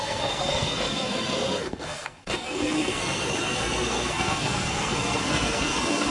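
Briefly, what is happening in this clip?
Hitachi cordless drill boring small holes into a pine box, the motor whining and the bit cutting wood.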